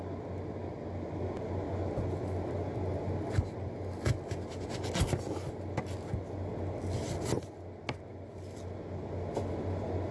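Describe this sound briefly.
Hand-preparing raw vegetables: a red onion peeled by hand and a small kitchen knife cutting onion and tomato, giving scattered scrapes and scratches and sharp knocks of the blade, over a steady low hum.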